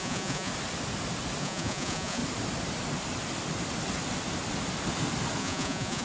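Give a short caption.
A tall waterfall plunging into its pool close by: a steady, unbroken rush of falling water.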